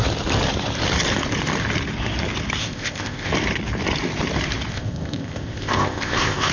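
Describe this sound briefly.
Footsteps wading through shallow water and marsh grass: boots sloshing and swishing through the grass at an irregular walking pace.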